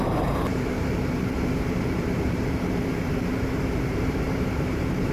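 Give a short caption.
Steady hum and low rumble of an idling car, heard from inside it, with a constant drone that does not change.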